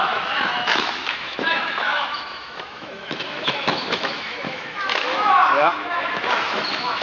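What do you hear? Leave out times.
Indistinct shouting and chatter of hockey players in a large indoor rink, with a ball and sticks clacking and bouncing on the hard floor.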